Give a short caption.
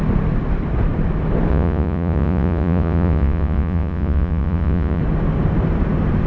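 Yamaha YZF-R3's parallel-twin engine running at a steady cruise, with its low hum holding an even pitch. Wind rushes over the microphone throughout.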